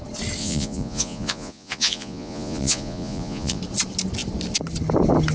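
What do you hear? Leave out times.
Steel trowel spreading tile adhesive on a concrete slab: clicks and scrapes that build into long scraping strokes as a notched trowel combs the adhesive.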